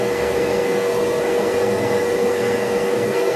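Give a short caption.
Steady machine hum made of several fixed tones.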